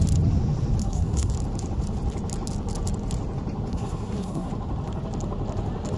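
Hands working through a wet cast net and water weeds to free fish: scattered light rustles and clicks over a steady low rumble.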